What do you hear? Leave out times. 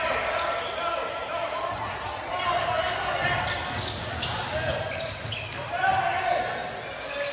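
A basketball dribbled and bounced on a hardwood gym floor during play, with repeated thuds all through, over the chatter of a crowd of spectators in a large, echoing gym.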